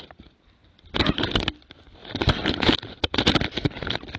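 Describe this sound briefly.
Camera strapped to a dog moving through forest undergrowth: dense knocking, crackling and scraping as the mount rubs on fur and brushes through twigs and brush, broken by a few short lulls.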